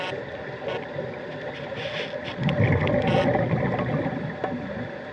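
Underwater sound of scuba divers breathing through their regulators: a steady muffled wash, with a louder stretch of exhaled bubbles rumbling and gurgling past midway through.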